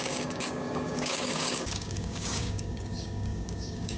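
Soft rustling and crinkling with a few light taps, as hands handle food and wrappers and set papaya pieces on a plate. The strongest rustle comes about one and a half seconds in, and there is a short tap near the end.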